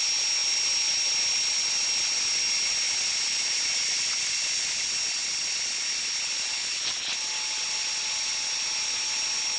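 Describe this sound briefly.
Milling machine end mill cutting an aluminium block under flood coolant: a steady high-pitched whine over a hiss.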